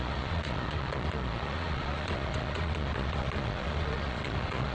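Wind buffeting the phone's microphone as a steady low rumble, with a scattering of short clicks and taps over it.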